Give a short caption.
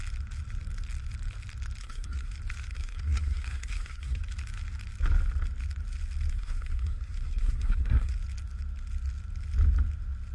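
Engine of a snow-plowing machine pulling an Ebling back blade, running under load.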